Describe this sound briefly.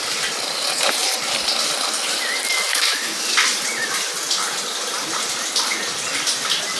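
Outdoor ambience beside a pond: a steady, water-like hiss with a few sharp clicks and faint, brief high whistles.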